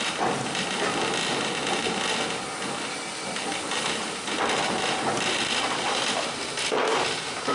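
Railway carriage rattling and clattering as it runs along the track, with a few sharp knocks, the loudest about six and a half seconds in.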